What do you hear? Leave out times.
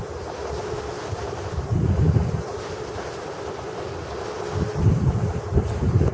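Wind buffeting the microphone in gusts, a rough low rumble.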